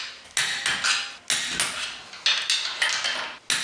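Torque wrench and socket tightening the 3/8-inch locking hub bolts on a Jeep CJ7 Dana 30 front wheel hub to 30 ft-lb: an irregular series of sharp metallic clicks and clinks, about two to three a second, each ringing briefly.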